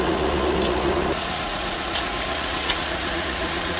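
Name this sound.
engine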